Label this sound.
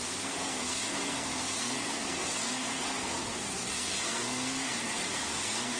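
car engine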